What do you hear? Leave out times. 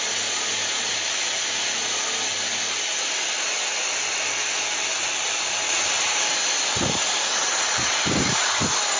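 Electric drill with a sanding drum attachment running steadily against ABS plastic, sanding the weld seam on a motorcycle side panel flush.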